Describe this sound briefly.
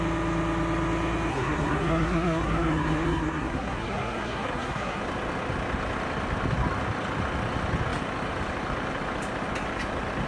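Fire brigade aerial platform truck running steadily with its boom and basket in use, a steady engine hum with a held tone. Near the two-thirds mark the hum drops out, leaving a rougher, noisier rumble.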